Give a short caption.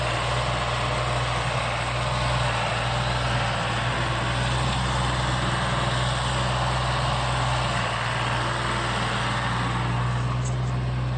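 MS65 tractor's diesel engine running steadily while pulling a rotary tiller, with a deep even hum.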